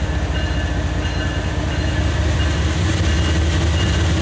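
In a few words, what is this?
diesel locomotive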